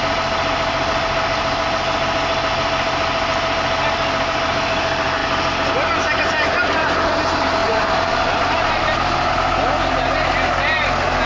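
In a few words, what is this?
tractor engine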